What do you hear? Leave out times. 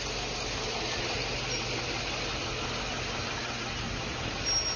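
A bus's diesel engine running close by, a steady low rumble.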